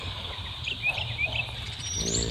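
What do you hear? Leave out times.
Small birds chirping in short repeated calls over faint outdoor background.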